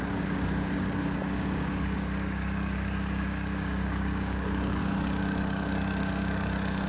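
A small boat's engine running steadily at cruising speed, pushing a narrow wooden boat along, loud and close by.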